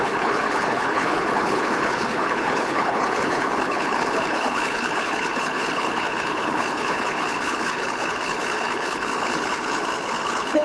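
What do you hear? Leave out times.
Western class diesel-hydraulic locomotive D1013 'Western Ranger', its twin Maybach V12 diesel engines running steadily as it moves slowly along the track.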